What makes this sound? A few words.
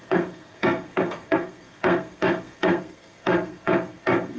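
tapping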